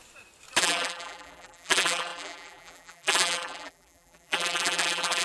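Airsoft submachine-gun replica firing on full auto: three short rattling bursts about a second apart, then a longer burst of about two seconds near the end.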